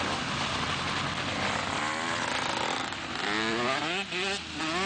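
Dodge W200 Power Wagon pickup driving through deep mud and water: its engine runs under load over the steady splash and churn of the tyres. In the second half the engine note rises and falls quickly as the throttle is worked.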